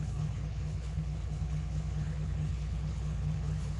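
Chevy Silverado stepside pickup's engine idling, a steady low rumble.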